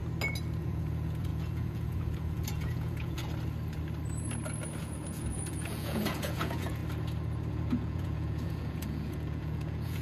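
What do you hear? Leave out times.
Rear-loader garbage truck's diesel engine idling steadily, with scattered knocks and rattles as trash and cans go into the rear hopper.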